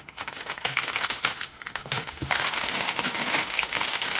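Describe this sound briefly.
Clear plastic bag crinkling as a stack of plastic model-kit sprues is handled inside it and drawn out, with scattered light clicks of the hard plastic sprues knocking together.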